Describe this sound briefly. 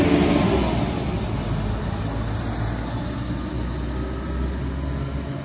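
Passenger train running through the station on overhead-wired track.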